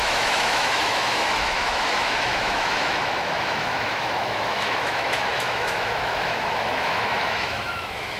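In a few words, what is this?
jet engine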